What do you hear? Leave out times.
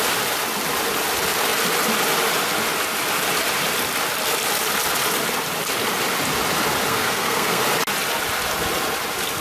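Ocean waves washing up onto a shore and draining back.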